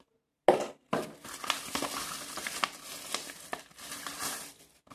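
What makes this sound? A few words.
plastic bag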